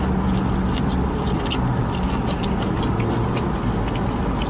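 Close-up chewing: soft wet mouth clicks and smacks as two people eat mushroom rice and fried plantains, over a steady low hum.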